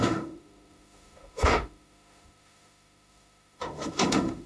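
Metal tool chest handled: one sharp knock about one and a half seconds in, then a few light metal clicks and rattles near the end as the tools in its top tray are touched.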